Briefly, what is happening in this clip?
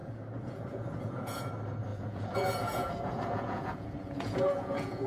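Burton and Ashby Light Railways double-deck tram No. 14 running past on rails: a low steady rumble that grows louder as it nears.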